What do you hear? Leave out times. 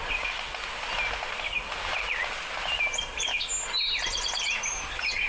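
Small birds chirping and singing, a run of quick calls and gliding notes, over a steady low rumble.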